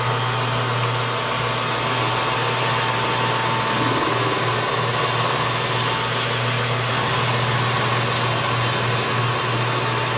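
Metal lathe running steadily while its cutting tool faces the end of a spinning aluminum slug: a loud, even hum with a thin steady whine above it.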